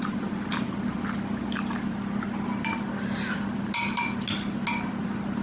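Eating sounds: faint clicks of chewing, then a quick run of four or five sharp, ringing clinks on a ceramic plate a little after three and a half seconds in, over a steady low hum.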